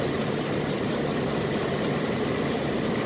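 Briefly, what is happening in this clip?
Ercoupe light aircraft's piston engine and propeller running steadily in cruise flight, heard from inside the cockpit as an even drone with a thin steady high tone through it.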